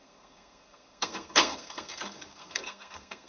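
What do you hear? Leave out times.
Needle-nose pliers clicking and scraping on the wire clips that hold a refrigerator's defrost heater to the evaporator coil as the clips are bent free.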